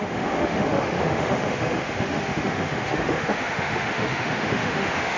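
Small sea waves breaking and washing up a sandy shore in a steady hiss, with wind buffeting the microphone.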